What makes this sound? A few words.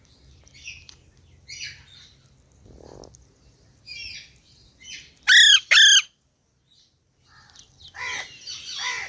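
parrot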